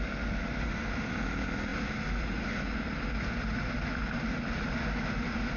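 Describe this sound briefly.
Dirt bike engine running under way, heard from the rider's camera with wind buffeting the microphone.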